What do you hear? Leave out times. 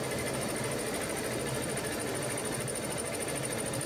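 Bridgeport-style milling machine running with an insert face mill taking a light finishing pass of about 0.13 mm across a metal block.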